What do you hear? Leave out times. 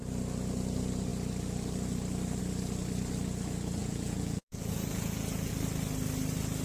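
Small motorboat's engine running steadily at speed.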